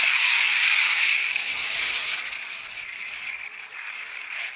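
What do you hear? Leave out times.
Skis sliding and carving down a packed-snow piste.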